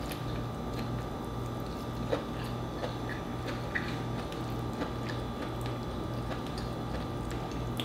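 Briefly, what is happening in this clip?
Close-miked mouth sounds of eating crispy pata (deep-fried pork leg) with rice.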